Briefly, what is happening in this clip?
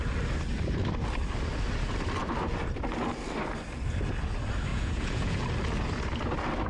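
Wind buffeting the microphone of a camera on a mountain bike descending a dirt trail at speed, with the Yeti SB150's knobby tyres rolling over loose dirt and stones and the bike clattering over bumps.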